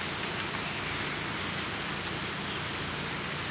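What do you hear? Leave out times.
Amazon rainforest insects shrilling in a steady high-pitched drone.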